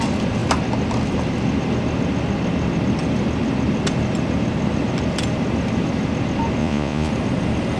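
Steady low rumble of an idling vehicle engine, with a few faint clicks.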